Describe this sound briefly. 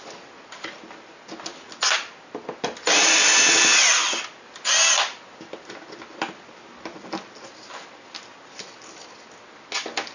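Electric screwdriver running in three short steady bursts.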